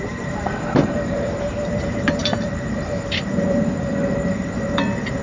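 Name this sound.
drink can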